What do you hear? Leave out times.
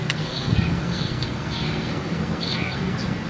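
Small birds chirping over and over.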